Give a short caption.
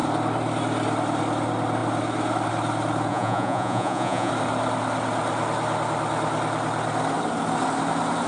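Vintage Scania tipper truck's diesel engine running as the truck drives slowly past, with its note climbing as it pulls.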